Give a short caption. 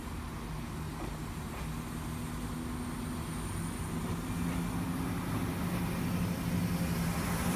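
CrossCountry Class 170 Turbostar diesel multiple unit running in along the platform.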